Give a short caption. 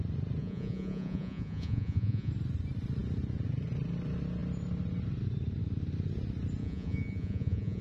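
Motorcycle engines running in slow stop-and-go traffic, a steady low drone whose pitch rises and falls now and then as the bikes creep forward.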